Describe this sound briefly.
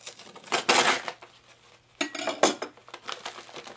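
A brown kraft-paper mailer being pulled open by hand, the paper crinkling and tearing in a series of irregular loud rustles.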